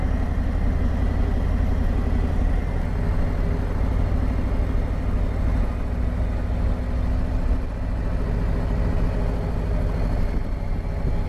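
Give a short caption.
Harley-Davidson Street Glide's V-twin engine running steadily at low road speed, heard from the rider's seat.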